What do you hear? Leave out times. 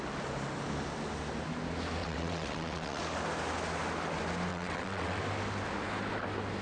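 Boats running through an inlet, with water wash and wind on the microphone.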